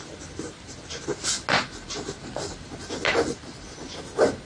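Pen writing on a sheet of paper: faint scratching strokes, with a few sharper ticks, the loudest about one and a half seconds in.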